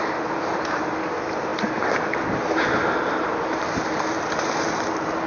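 Steady wind noise on the camera microphone, with a few faint clicks.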